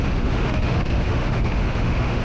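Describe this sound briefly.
Motorcycle riding at steady speed: heavy wind rush on the microphone over a steady engine drone.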